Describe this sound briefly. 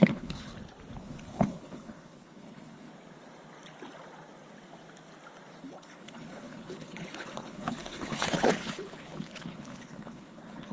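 River water splashing and swirling as a hooked trout fights at the surface, with irregular louder splashes and a few knocks from the fishing gear close to the microphone.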